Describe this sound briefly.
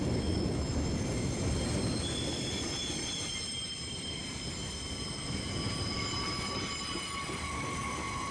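Freight train of loaded flatcars rolling past, its steel wheels squealing in several long, high tones over a steady rumble.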